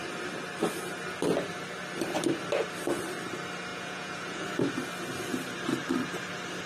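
Hard plastic solar garden stake lights clacking and knocking as they are handled: a dozen or so short knocks in irregular clusters, the loudest about a second in, over a faint steady hum.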